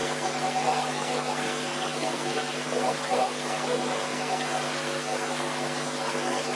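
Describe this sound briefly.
Steady electrical hum with a stack of evenly spaced overtones, over a faint hiss of room noise.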